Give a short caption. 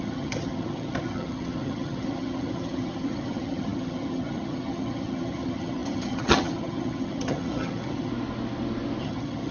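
A metal mesh skimmer lifts fried pakoras out of hot frying oil.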